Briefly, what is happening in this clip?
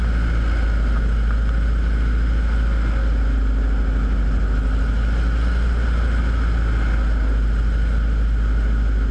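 Light bush plane's engine and propeller droning steadily, heard inside the cockpit.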